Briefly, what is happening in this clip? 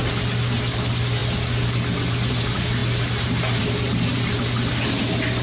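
Whole red snapper frying in oil in a cast iron skillet: a steady sizzle, with a low steady hum underneath and a couple of faint pops.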